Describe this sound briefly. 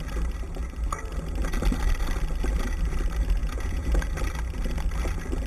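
Continuous heavy rumble of wind on the microphone and a wheeled dryland mushing rig rolling fast over a bumpy forest dirt trail, with small knocks and rattles from the bumps.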